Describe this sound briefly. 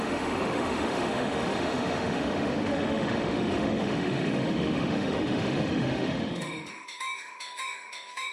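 Diesel-hauled freight train passing.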